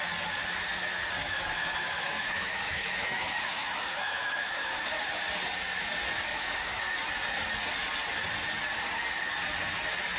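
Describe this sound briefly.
Hurricane Spin Scrubber, an electric rotary brush, running with its spinning head scrubbing cleaner into wet tile and grout: a steady high motor whine over a scrubbing hiss, the pitch wavering slightly.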